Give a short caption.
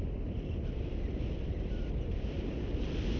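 Airflow of a paraglider in flight buffeting an action camera's microphone: a loud, steady low rumble of wind.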